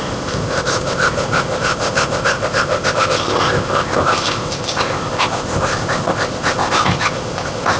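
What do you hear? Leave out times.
Small kraft-card pieces being handled and fitted together by hand: faint scratching and rubbing of card on card.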